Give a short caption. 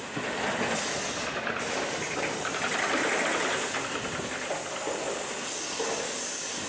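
A long rake of covered bogie hopper wagons rolling past at close range: a steady rumble and clatter of steel wheels on rail.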